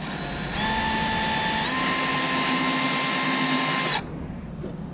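Cordless drill with a thin bit drilling a pilot hole into the car's rear body panel. Its motor whine steps up in speed twice and stops suddenly about four seconds in.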